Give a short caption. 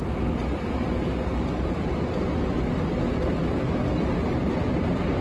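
Loud, steady rumble and hiss of high-speed trains standing at a station platform.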